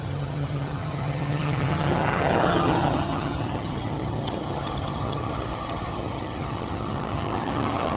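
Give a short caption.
Road traffic passing.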